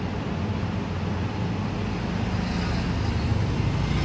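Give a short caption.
Steady low background rumble.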